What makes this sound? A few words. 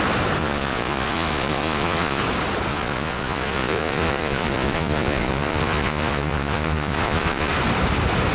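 wind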